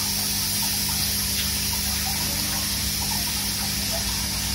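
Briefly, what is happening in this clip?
Aquarium water bubbling and trickling, with air bubbles rising through the tank over a steady low hum.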